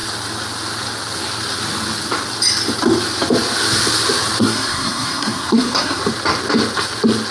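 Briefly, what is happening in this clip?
Onions and tomatoes frying in oil in a metal pressure-cooker pot, a steady sizzle.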